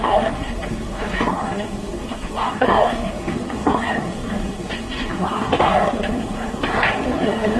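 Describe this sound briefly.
Tennis rally on a clay court.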